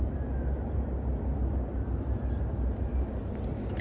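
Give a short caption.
Steady low rumble of wind buffeting the phone's microphone.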